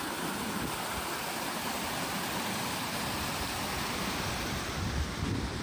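Creek water rushing and churning over a low rocky ledge: a steady, even rush.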